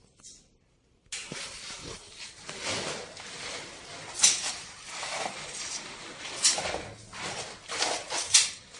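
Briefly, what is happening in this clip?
Irregular sharp knocks and clicks, scattered unevenly.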